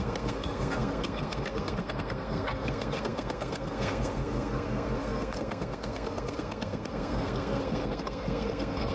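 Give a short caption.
Rapid, repeated hammer blows on a chisel, chipping out a concrete door step, over a steady engine-like drone.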